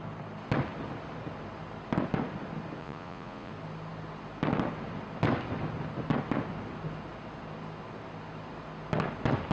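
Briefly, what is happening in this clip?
Aerial fireworks shells bursting in a display: repeated sharp bangs, often several in quick succession, each trailing off in a brief echo, over a steady low hum.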